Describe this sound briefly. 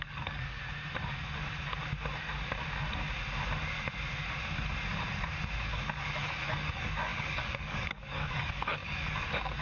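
Wind rushing over the microphone of a camera mounted on a flying hang glider: a steady, rumbling roar of air.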